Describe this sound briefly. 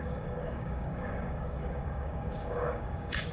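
A 9-iron striking a golf ball out of long grass.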